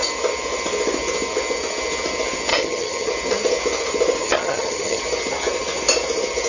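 Electric stand mixer running steadily, beating butter and brown sugar together into a creamed mixture. About four light clicks of a utensil against a bowl sound through it.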